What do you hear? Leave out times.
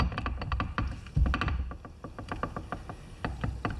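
Gears in an opened MTD lawn tractor differential turned over by hand.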